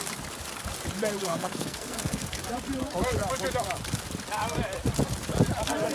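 Several people talking in the background, voices overlapping, with scattered knocks and thuds.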